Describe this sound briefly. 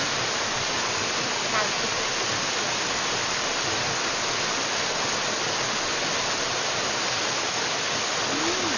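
Steady rush of a waterfall pouring into a pool, an even hiss that holds at one level throughout.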